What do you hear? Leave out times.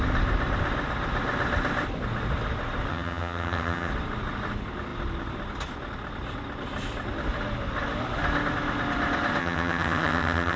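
Scania R580's V8 diesel engine idling with a steady drone.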